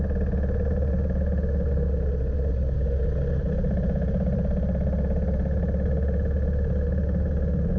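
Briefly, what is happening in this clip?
Motorcycle engine running steadily at cruising speed.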